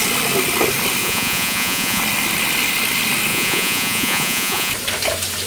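Bathroom sink tap running steadily, the water stream splashing onto a cloth rag held under it; the flow stops about five seconds in.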